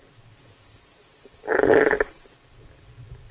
Utena, Lithuania, underwater sound
hydrophone in the swamp
19 August 2013